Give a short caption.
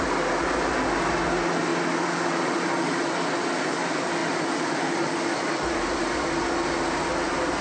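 Electric pressure washer running steadily with a constant hum, its water jet spraying onto a silk screen to wash out the unexposed emulsion.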